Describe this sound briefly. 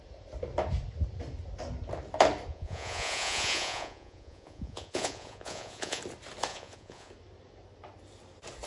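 Plastic grocery packets and bags crinkling and rustling in irregular bursts as they are handled, with a few sharper knocks as items are set down.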